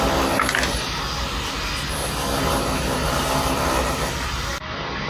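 Steady distant engine rumble, with a few sharp clicks about half a second in.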